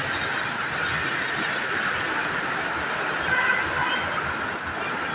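Distant jet airliner landing, its engines giving a steady rushing roar, with wind buffeting the microphone. Several short high-pitched whistles, each about half a second long, sound over it, the loudest near the end.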